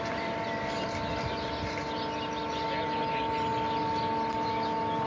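Boat crane's hoist motor running with a steady, many-pitched hum as it lifts a small boat on slings, with a few bird chirps over it.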